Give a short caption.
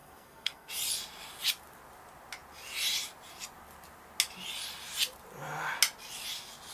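Freehand sharpening of a Pirat Starshina knife's 40Kh13 stainless blade.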